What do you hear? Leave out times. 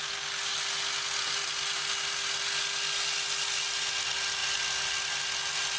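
Lomax LM-2350B 100 mm electric angle grinder running free with no load.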